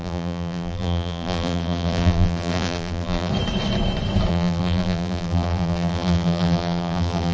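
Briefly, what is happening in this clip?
Electric train moving along the platform track.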